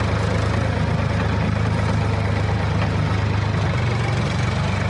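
Tractor engine idling with a steady low rumble that cuts off abruptly at the end.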